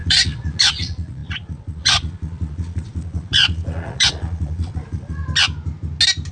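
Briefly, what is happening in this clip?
Black drongo calling.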